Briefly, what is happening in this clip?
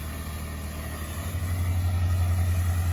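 Pressure washer running steadily, spraying soap foam through a foam cannon: a hiss of spray over a low motor hum.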